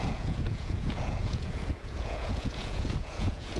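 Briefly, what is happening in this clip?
Wind rumbling on an action camera's microphone as a mountain bike rolls along a narrow dirt and gravel trail, with tyre crunch and small clicks and rattles from the bike.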